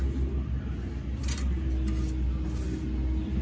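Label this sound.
rumble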